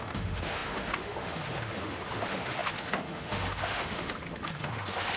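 Lake water lapping and splashing around a boat's swim ladder as a swimmer moves in the water: a steady, even wash.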